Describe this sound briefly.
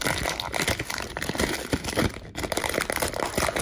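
1992-93 SkyBox basketball trading cards handled in a quick run of papery rustling, flicking and crinkling as cards and pack wrapper are shuffled through the hands.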